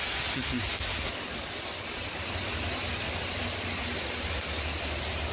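Heavy rain, with the wash of a van's tyres through water on a flooded road, heard as a steady hiss. The hiss drops away suddenly a little under one and a half seconds in, leaving a low rumble.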